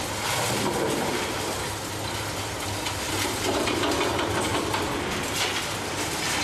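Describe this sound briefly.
Diesel engines of demolition excavators running under load while a bucket digs, scrapes and tips concrete rubble.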